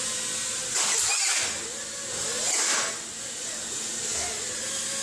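Micro FPV racing quadcopters flying past close by twice, about a second in and again near three seconds, each pass a loud, high-pitched buzz that swells and fades. A steady whine of other quads' motors runs underneath.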